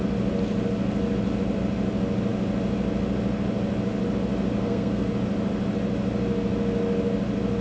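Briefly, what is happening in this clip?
A steady low droning hum of several held tones, unchanging throughout.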